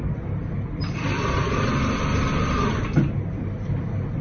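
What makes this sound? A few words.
sewing machine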